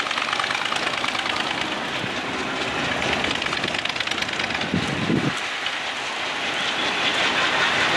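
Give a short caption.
Indian Railways diesel locomotive's engine running under load as it pulls a long passenger train away from a station: a loud, steady, rapid mechanical clatter.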